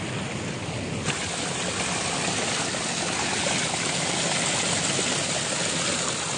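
Water spilling through the dam's shutters and pouring down the face in a steady rushing noise, which grows louder and brighter about a second in.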